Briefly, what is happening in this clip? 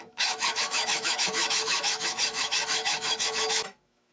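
Steel bar stock being handled and cut.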